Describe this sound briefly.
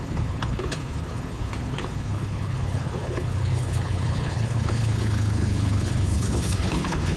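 Street traffic.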